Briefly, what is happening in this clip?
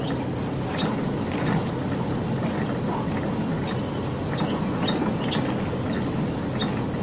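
Small pet rodents moving about a plastic cage: faint, irregular light clicks and scratches.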